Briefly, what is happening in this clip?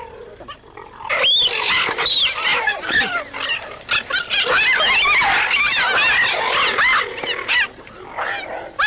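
A group of cheetahs calling.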